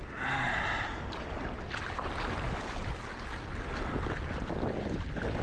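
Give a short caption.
Wind buffeting the microphone, a loud, gusting low rumble throughout.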